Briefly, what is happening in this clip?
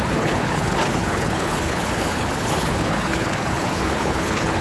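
Steady outdoor background noise: a low rumble with a faint steady hum.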